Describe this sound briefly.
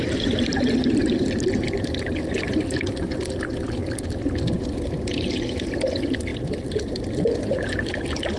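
Muffled underwater sound through a camera's waterproof housing: a continuous wash of moving seawater, dotted with many small clicks and crackles.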